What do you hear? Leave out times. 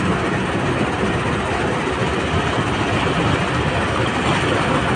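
Kobelco SK200-10 hydraulic excavator's diesel engine running steadily under load while the machine digs and moves rock, with a few sharp knocks as the bucket works the stones.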